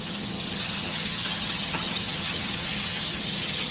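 Breaded chicken pieces frying in a pan of hot oil: a steady sizzle.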